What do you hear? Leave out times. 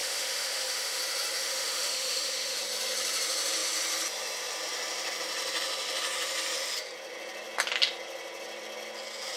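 Bandsaw cutting a thick softwood block along a curved line.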